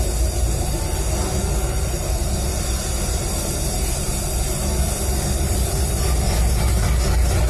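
Gas welding torch burning with a steady rumbling hiss, growing a little louder near the end.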